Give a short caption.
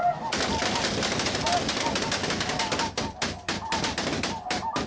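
A large flock of snow geese calling, a dense chorus of honks that runs on throughout.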